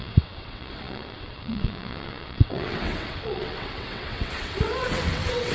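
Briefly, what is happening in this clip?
Young children's voices, faint calls and babble, while they play outdoors.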